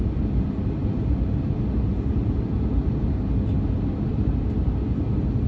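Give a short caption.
Steady cabin noise of an Airbus A320 airliner in flight: a continuous low rush of airflow and engine drone, even in level throughout.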